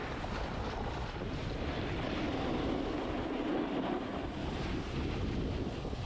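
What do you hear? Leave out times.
Wind rushing over an action camera's microphone while a snowboard slides and scrapes over packed snow on a run. The noise is loud and steady, swelling and easing slowly.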